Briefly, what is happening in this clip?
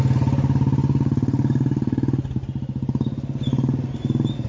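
Motorcycle engine running steadily close by, a low, even engine note with rapid pulsing.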